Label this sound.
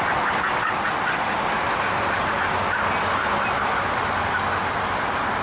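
bird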